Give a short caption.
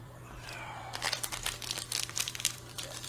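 Foil wrapper of a baseball-card pack being torn open and crinkled by hand.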